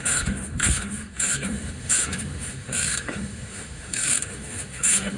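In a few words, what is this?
ratchet wrench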